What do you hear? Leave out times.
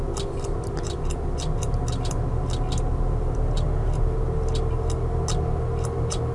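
Channel button of a Marshall amplifier footswitch pressed over and over.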